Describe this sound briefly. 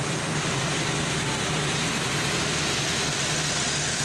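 Diesel generator sets in a passenger train's power van running steadily: a constant low engine drone.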